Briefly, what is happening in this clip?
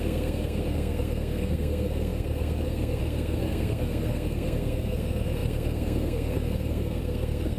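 Single-engine light aircraft's piston engine and propeller droning steadily, heard inside the cockpit.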